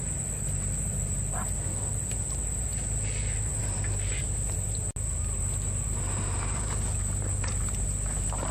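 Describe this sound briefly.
Steady high insect drone of crickets over a low outdoor rumble.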